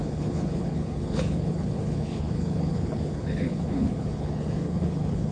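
Steady low room hum, with two faint light knocks from a cake pan handled in oven mitts, about a second in and near the end.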